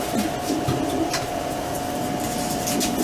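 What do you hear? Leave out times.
A package of honeybees buzzing in a steady, dense hum. Scattered clicks and scrapes come from the wooden package box being handled.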